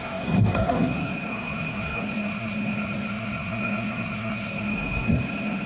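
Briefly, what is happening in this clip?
Upright vacuum cleaner motor running with a steady whine.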